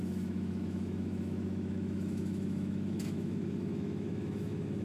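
Cummins ISB6.7 six-cylinder diesel engine of a VDL DB300 double-decker bus running steadily under way, heard from inside the passenger saloon, its note easing slightly lower. A single short tick about three seconds in.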